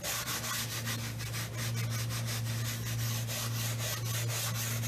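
Flat watercolour brush rubbing across watercolour paper in repeated short strokes, a faint scratchy brushing, over a steady low hum.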